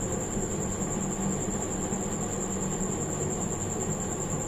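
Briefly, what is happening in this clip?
Steady background hum and hiss with a constant faint high whine, unchanging throughout.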